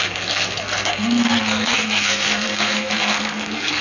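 Thin clear plastic bags crinkling and crackling as silicone pop-it fidget toys are pulled out of their packaging, with a few sharper crackles.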